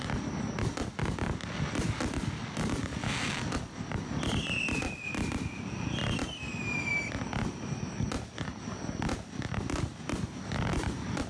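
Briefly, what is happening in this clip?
A 200-shot compound firework cake (Pyro Group Europe Italian Power 1) firing continuously: a dense, rapid string of shots and bursts, one after another with hardly a gap.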